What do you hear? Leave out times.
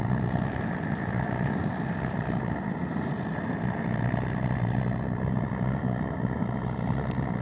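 A blowtorch burning steadily, singeing the down off a plucked duck.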